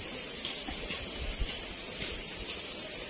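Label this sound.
insects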